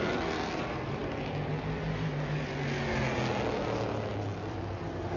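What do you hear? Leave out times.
Race car engines running hard around an oval track during test-and-tune laps, the engine notes rising and falling again and again as the cars accelerate and pass.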